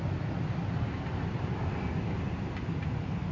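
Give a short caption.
Steady low rumble of street traffic, with a few faint clicks.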